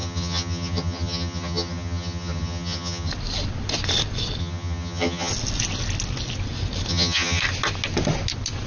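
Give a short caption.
Metal digging tool scraping and tapping through wet, gravelly soil and stones.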